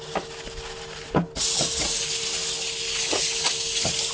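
A few light knocks and scraping as a wooden cutting board is scrubbed with a dish-washing wand, then about a second and a half in a kitchen tap starts and water runs steadily onto the board in the sink.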